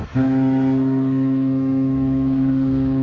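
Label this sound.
ship horn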